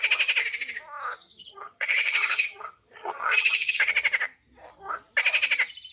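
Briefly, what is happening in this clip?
Frogs calling at a pond.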